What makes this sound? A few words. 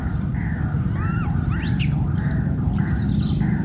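monkey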